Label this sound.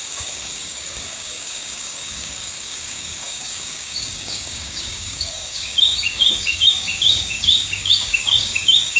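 insects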